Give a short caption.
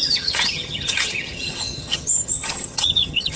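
Birds chirping and singing in the background in repeated short phrases, with scattered soft clicks and crunches of gloved hands kneading stiff dough in a glass bowl.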